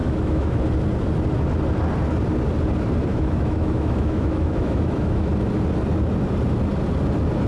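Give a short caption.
A 1947 Ford driving at steady road speed.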